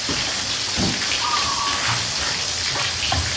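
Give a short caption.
Oil sizzling steadily in a wok as fish fries.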